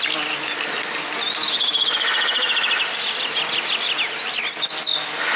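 A small songbird singing: a fast trill of quick repeated notes that falls slightly in pitch about two seconds in, followed by a run of scattered short chirps.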